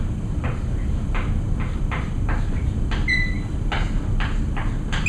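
Chalk writing on a chalkboard: a run of short strokes, about two a second, with two brief high squeaks from the chalk, about three seconds in and again about five seconds in.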